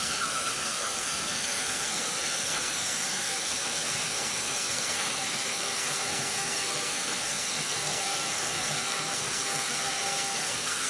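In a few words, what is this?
bandsaw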